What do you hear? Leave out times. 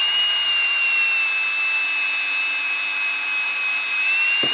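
Hand-held rotary tool spinning a small polishing wheel against a bare zinc diecast toy car body: a steady high whine that wavers slightly in pitch.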